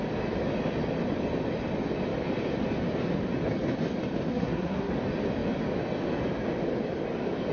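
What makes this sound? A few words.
freight train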